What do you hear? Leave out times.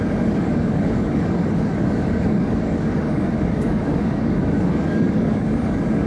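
Steady cabin noise of an Airbus A320 on approach, heard from a seat by the wing: jet engine and airflow noise with a low drone, and faint thin whines that drift a little in pitch.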